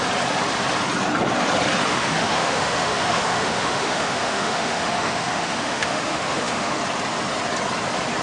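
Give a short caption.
Tractor engine running under load while its rear drive harrow churns a flooded rice paddy, a steady rush of splashing water and mud over the engine's hum.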